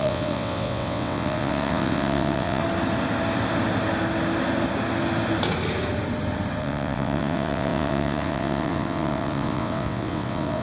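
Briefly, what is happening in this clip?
Excavator's diesel engine and hydraulics running steadily at work, with a whine that wavers slightly in pitch as the load changes.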